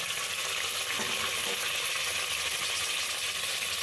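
Raw bone-in mutton pieces sizzling steadily in hot oil in an aluminium pressure cooker.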